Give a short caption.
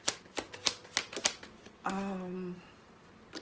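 A tarot deck shuffled by hand.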